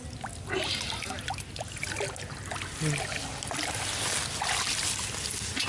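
Shallow muddy pond water splashing, trickling and dripping as hands pull an eel out of the mud and lift it clear, in many short irregular splashes over a steady low rumble, with a louder burst just before the end.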